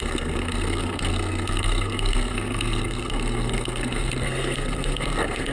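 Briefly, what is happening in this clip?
Handlebar-mounted action camera tied on with a shoelace, vibrating and rattling against the bar of a road bike on a rough paved climb, heard as many small clicks over road and tyre noise.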